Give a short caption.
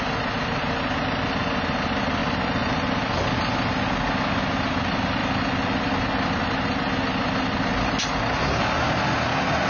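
Big farm tractors' diesel engines, a Massey Ferguson 7618 and a Claas Arion 540, running loud in mud with straight-piped exhaust, the engine note shifting in pitch.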